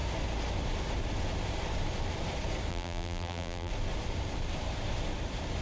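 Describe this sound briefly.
Steady noise inside a Citroën Jumper van's cab at motorway speed in a heavy downpour: rain on the body and windscreen and tyres running through water on the road, over a deep rumble.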